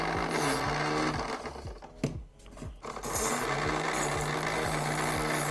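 Battery-powered Kyocera electric knife sharpener's motor whirring, with a grinding rasp as a dull ceramic knife blade is drawn through its sharpening slot. It runs in two spells of about two seconds each, with a break near the middle.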